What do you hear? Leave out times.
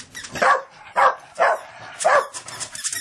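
A beagle-basset hound puppy barking and letting out high yips and squeals in excited play, in short bursts that come in clusters, with a couple of brief lulls.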